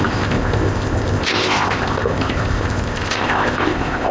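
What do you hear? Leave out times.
Canoe on a river.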